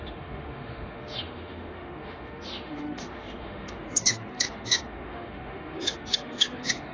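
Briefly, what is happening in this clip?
Young common kestrel calling.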